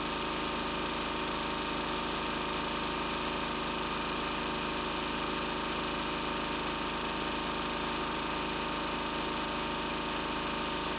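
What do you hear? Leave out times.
Lister Petter AD1 single-cylinder air-cooled diesel generator running steadily at its governed 3000 rpm, driving its Markon alternator, with an even, unchanging drone.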